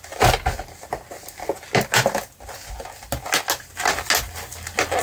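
Clear plastic packaging crinkling and crackling as it is handled and opened, with a few sharp ticks and taps now and then.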